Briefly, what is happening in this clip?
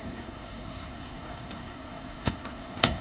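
A series of sharp knocks at irregular intervals.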